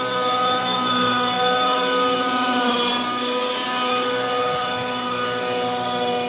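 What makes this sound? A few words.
RC helicopter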